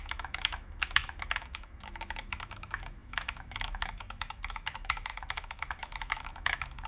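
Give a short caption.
Fast, continuous typing on an Idobao ID80 mechanical keyboard with Turquoise Tealio 65g linear switches lubed with Krytox 205g0 and MAXKEY SA-profile ABS keycaps: a steady stream of overlapping keystrokes.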